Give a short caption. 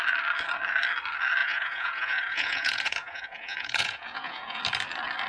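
Two marbles rolling down a plastic marble run: a continuous rolling rattle and scrape as they circle through plastic funnel bowls and drop through tubes, broken by sharp clicks where they hit the track.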